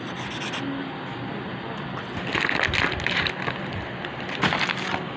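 Clear plastic stationery pouch crinkling as it is handled, in two bouts about two and a half and four and a half seconds in, the first the louder, with a sharp click near the end.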